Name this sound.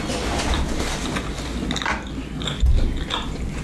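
eating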